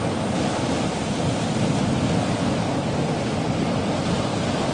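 Ocean surf washing onto a beach, a steady rush of waves.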